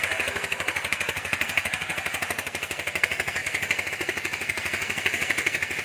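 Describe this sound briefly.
A fishing boat's diesel engine running steadily, with a fast, even knocking beat.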